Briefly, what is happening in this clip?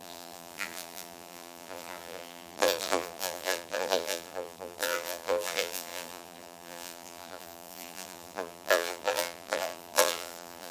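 Brown sugar being scooped out of its container and knocked into a pan.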